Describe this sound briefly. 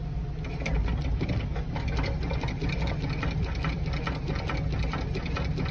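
Excavator's diesel engine running with a hydraulic earth auger attached.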